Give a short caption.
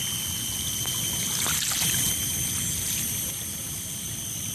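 Floodwater trickling and running in a steady low wash under a constant high-pitched whine.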